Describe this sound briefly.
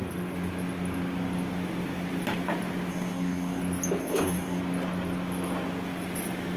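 A steady low hum runs throughout.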